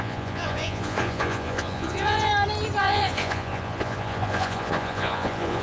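A high-pitched voice calling out in drawn-out tones about halfway through, with fainter voices around it and two sharp knocks, one before and one just after the call.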